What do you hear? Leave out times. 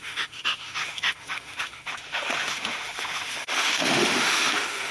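Australian Cattle Dog whining and panting in short, rapid bursts.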